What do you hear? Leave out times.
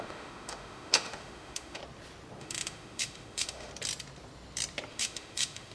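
Hand ratchet with a 10 mm socket clicking in irregular runs of quick clicks as it loosens the bolts of the CVT's heat exchanger.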